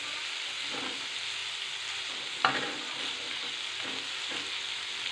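Shredded cooked chicken sizzling in oil in a frying pan, stirred with a wooden spatula that scrapes the pan now and then. About halfway through there is a sharp knock against the pan.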